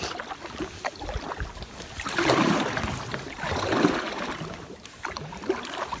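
Double-bladed kayak paddle stroking a solo canoe through calm river water: two swishing strokes about a second and a half apart, with small clicks between.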